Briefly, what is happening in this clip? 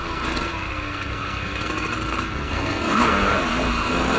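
Off-road vehicle engine running while riding, its pitch wavering as the throttle is worked.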